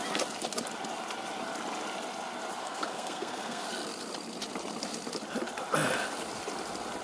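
Focus Jam2 electric mountain bike riding along a rough bush trail: a steady rush of tyres on dirt and brush, with scattered small clicks and rattles. A brief louder swell comes about five and a half seconds in.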